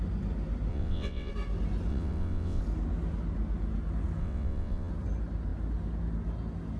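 Heavy diesel earthmoving machinery running steadily, with one short horn toot about a second in.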